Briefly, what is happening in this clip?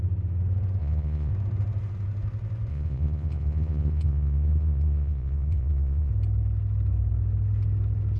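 Engine running with a deep steady drone whose pitch shifts up and down several times, with a few faint sharp clicks.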